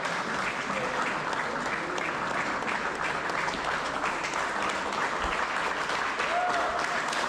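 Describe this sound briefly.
Audience applauding: steady, sustained clapping from many hands, with a few voices mixed in.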